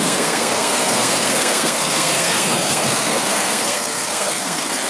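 Seawater from a wave surging in and rushing across a flooded stone floor, a steady loud wash of water.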